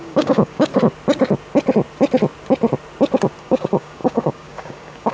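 Eurasian eagle-owl cackling in its nest scrape: a rapid run of short pitched calls, several a second, that comes in clusters and thins out to one last single call about four and a half seconds in.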